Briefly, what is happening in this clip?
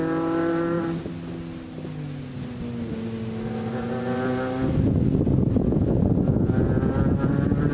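Inside the cabin, the 2006 Mini Cooper S JCW's supercharged 1.6-litre four-cylinder runs hard on track.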